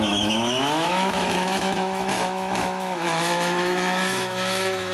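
Car engine revving up over about a second and then held at high revs through a burnout, with tyre squeal and spinning-tyre noise underneath.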